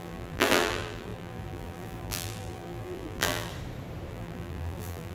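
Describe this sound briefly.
Arnis stick swung in fast strikes through an arnis form.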